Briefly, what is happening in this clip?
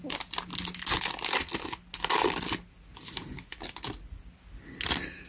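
Foil trading-card pack wrapper being torn open and crinkled by hand, in a series of separate bursts of tearing and crinkling.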